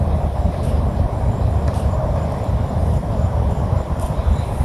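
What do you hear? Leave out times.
Wind on the microphone outdoors, a steady rustling rush.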